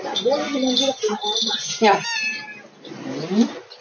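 A kitten meowing several times while it is being bathed, the loudest call about two seconds in.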